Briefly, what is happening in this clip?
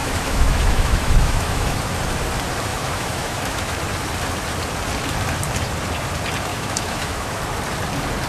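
Steady light rain falling, with thunder.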